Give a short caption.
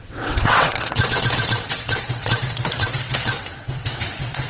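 Paintball markers firing quick strings of shots, each a sharp pop.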